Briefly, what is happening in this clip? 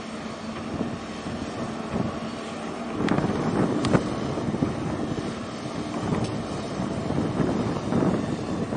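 Low steady engine drone of a large container ship passing close by.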